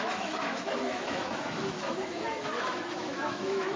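Voices of children and adults talking in the background as a line of children shuffles forward.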